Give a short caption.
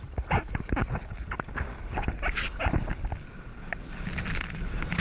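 Seawater splashing and sloshing right against a GoPro camera at the water surface in breaking shorebreak.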